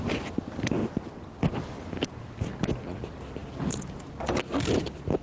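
Handling noise from a live clip-on microphone being passed from hand to hand and fastened to a shirt: irregular rustling and scraping with sharp clicks and knocks.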